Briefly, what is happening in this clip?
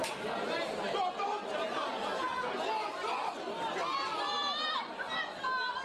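Crowd of spectators chattering, many voices overlapping at once, a steady hubbub.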